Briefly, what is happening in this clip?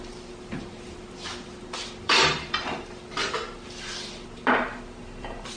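Kitchenware clattering: dishes and containers knocking and clinking as they are taken from a kitchen cabinet shelf and set down on a counter. There is a string of separate knocks.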